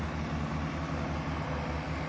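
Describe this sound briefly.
Farm tractor's diesel engine running steadily under load while pulling a rotary tiller through dry paddy soil.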